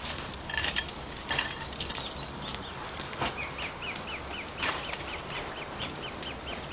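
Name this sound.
camping gear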